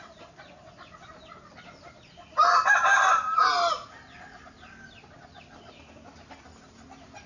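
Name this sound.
rooster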